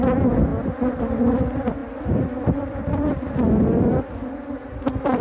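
Honey bees buzzing around an open hive close to the microphone, the pitch wavering as they fly past. A few light wooden knocks as hive frames are moved with a frame grip.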